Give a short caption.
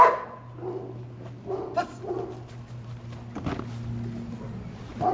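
A trained protection dog barking.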